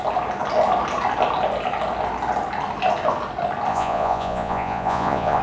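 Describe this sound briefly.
A thin stream of water trickling and dripping steadily from a bidet tap into the ceramic bowl.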